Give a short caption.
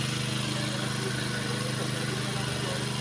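A steady low mechanical drone that holds an even pitch and level throughout, with faint crowd sounds beneath it.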